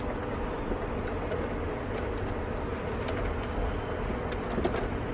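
The Isotherm CR90's 12-volt refrigeration compressor running with a steady hum, a sign it has started up after being plugged into its new controller. A few faint clicks come from wires being handled.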